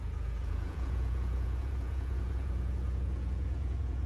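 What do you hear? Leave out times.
Houseboat's engine running steadily: a loud, even, low drone.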